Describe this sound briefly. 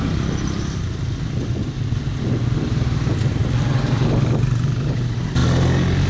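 Small motorcycle engines running as several riders ride along a dirt track, the engine note rising and falling.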